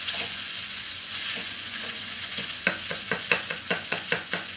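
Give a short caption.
Egg fried rice sizzling in a kadai while a flat slotted spatula stirs and tosses it, scraping the pan in frequent strokes.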